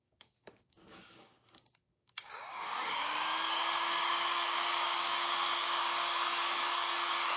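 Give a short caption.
A few handling clicks.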